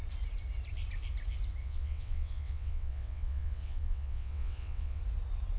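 Outdoor ambience dominated by a steady low wind rumble on the microphone, with a few short bird chirps and a faint, steady high insect drone.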